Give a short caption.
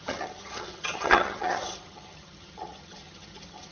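Scattered light clicks and knocks as a wooden hand wheel is handled against the metal spindle of a wood lathe's headstock, over a steady low hum.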